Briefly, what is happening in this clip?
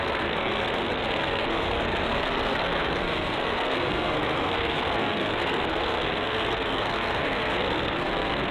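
Steady, loud rushing noise of a car driving along a paved road: tyre and wind noise, with no clear engine note standing out.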